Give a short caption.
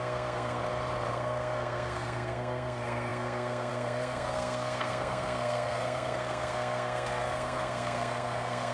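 The two-stroke Detroit Diesel 4-71 engine of a Bucyrus-Erie 20-H excavator running steadily under load as it digs sand and swings to load a dump truck, a deep drone with a high whine over it that wavers slightly in pitch.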